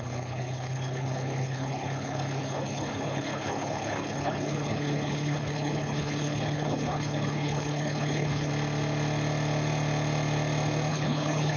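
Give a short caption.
Motorcycle engine running and being revved up in stages.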